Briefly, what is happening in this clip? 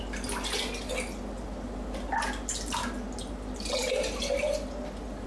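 Water dripping and splashing off a ladle as eggs are scooped one at a time from a bowl of water and lowered into a glass jar, in irregular short bursts. Light knocks come from the ladle and eggs against the glass.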